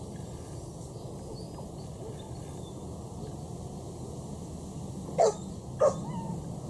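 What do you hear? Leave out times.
Lakeside ambience: a steady low rumble with faint bird chirps.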